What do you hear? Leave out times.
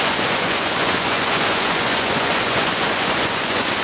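A steady, even hiss with no distinct events, stronger in the highs than the lows.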